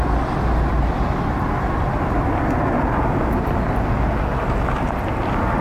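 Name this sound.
jet aircraft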